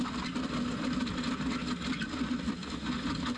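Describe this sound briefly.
Tractor engine running under load while a land plane drags crushed gravel, the stone grinding and rattling continuously.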